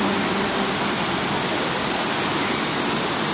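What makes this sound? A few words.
flowing water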